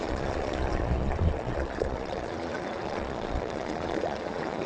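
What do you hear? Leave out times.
Fast river current rushing steadily past, with a few short low bumps now and then.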